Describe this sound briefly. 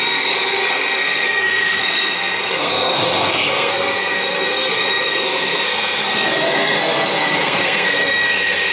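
Kirby G4 upright vacuum cleaner running steadily, its motor and aluminium fan giving a high whine over the rush of air. The sound swells now and then as the head is pushed back and forth over the rug.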